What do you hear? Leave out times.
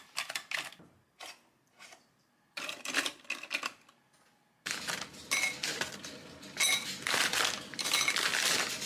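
Scallop shells clattering and clinking against each other and the stainless steel steamer basket as they are handled, in a run of sharp separate clicks, with long stretches of dense rasping and rustling handling noise.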